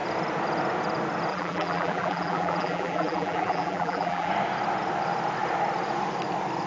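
Outdoor ambience in a grassy meadow: a steady rushing noise, with a faint high chirp repeating about twice a second that fades out about halfway through.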